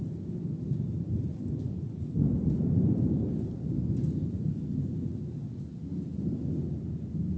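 Distant thunder rolling as a low, continuous rumble that swells about two and a half seconds in and slowly eases off.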